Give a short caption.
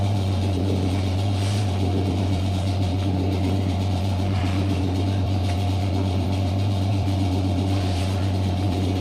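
Girbau MS-623 23 kg commercial washer-extractor running: a steady low motor hum with a fainter steady whine above it and soft, uneven movement from the drum.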